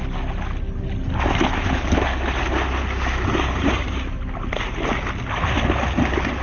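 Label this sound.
water splash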